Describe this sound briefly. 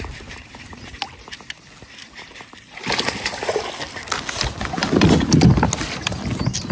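Water splashing and sloshing around a kayak, with irregular knocks and rattles of gear and paddle being handled against the hull.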